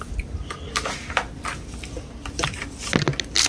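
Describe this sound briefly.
Close handling noise of a phone being moved and rubbed against a football helmet's facemask: scattered clicks and scrapes.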